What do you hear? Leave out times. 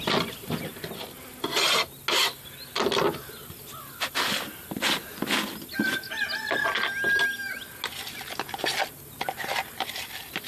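A trowel scraping Italian plaster onto fiber-cement board in short, irregular strokes, rasping and rubbing.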